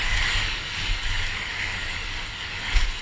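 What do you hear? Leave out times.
Wind buffeting a helmet-mounted camera's microphone over the rattle of a downhill mountain bike's tyres and frame on a rough dirt trail at speed.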